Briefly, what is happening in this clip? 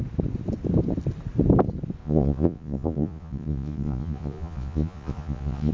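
Outdoor ambience: a steady low rumble with many irregular short knocks through it.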